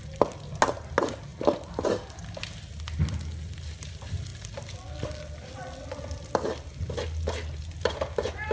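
Long metal spatula scraping and clacking irregularly against a metal wok while stir-frying chicken and lemongrass, over a steady sizzle of hot oil.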